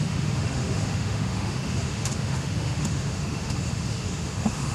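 Steady low outdoor rumble, like distant road traffic, with a few faint short high ticks.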